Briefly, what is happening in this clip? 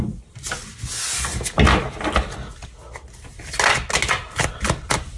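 A tarot deck being shuffled by hand over a wooden table: a run of irregular light clicks and taps of cards, with several sharper knocks as the deck is squared or cards are set down.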